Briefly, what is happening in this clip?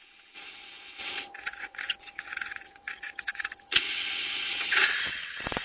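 Drill press running, its bit cutting into a steel saw-blade blank.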